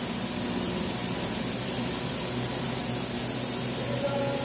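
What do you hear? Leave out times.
Skid steer engine running with its rotary broom attachment spinning, the bristles sweeping a concrete floor: a steady hiss over a low engine hum.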